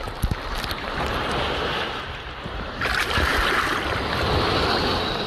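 Small waves washing and splashing in shallow sea water around a phone held near the surface, with wind rumbling on the microphone. A louder wash of water surges up about two and a half seconds in.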